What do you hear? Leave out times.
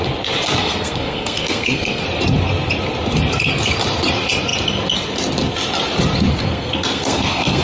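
Badminton rally.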